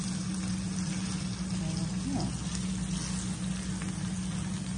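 Grilled cheese sandwich frying in butter and olive oil in a nonstick skillet, a steady sizzle, with a steady low hum underneath.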